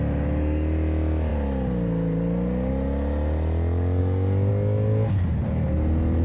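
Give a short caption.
1985 Honda Magna 700's V4 engine pulling away and accelerating.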